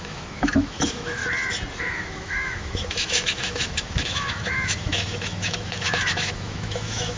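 Crows cawing in short runs, about four caws then a couple more a few seconds later. Under them, fingers rub oil over a paper lining in a steel pot, with a couple of sharp knocks against the pot about half a second in and scattered scraping clicks.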